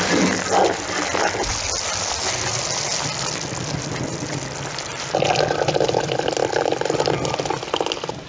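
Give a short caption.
A few sharp knife chops on a wooden cutting board.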